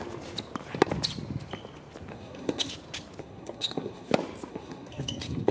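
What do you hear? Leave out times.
Tennis rallies on a hard court: a string of sharp racket strikes and ball bounces at irregular intervals, with players' footsteps.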